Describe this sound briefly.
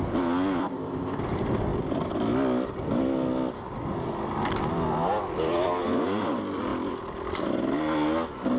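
Kawasaki KDX220's two-stroke single-cylinder engine revving up and down under throttle.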